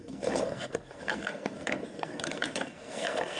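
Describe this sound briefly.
Irregular scraping and sharp clicks of a locksmith's tool worked in the gap between a door and its frame, the rubber seal removed, feeling for the latch during a non-destructive door opening.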